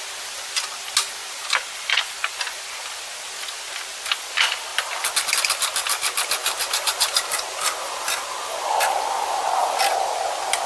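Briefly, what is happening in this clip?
Scattered light metallic clinks and clanks as a trailer's fold-up metal loading ramps are raised and secured.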